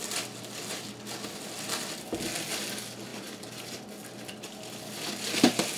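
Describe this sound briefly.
Plastic packaging crinkling and rustling as kitchen items are handled on a counter, in irregular bursts with occasional light knocks.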